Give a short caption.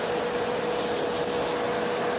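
Bagless upright vacuum cleaner running steadily with a steady hum, its hose wand sucking glitter and sequins up off a carpet, with a few faint clicks here and there.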